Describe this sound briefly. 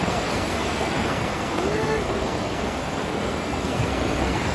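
Small waves breaking and washing up a sandy beach: a steady rush of surf.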